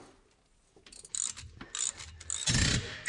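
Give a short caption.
Ratchet wrench, extended with a pipe for leverage, clicking as it works the tight 13 mm twelve-point bolts that hold a front wheel bearing to the steering knuckle.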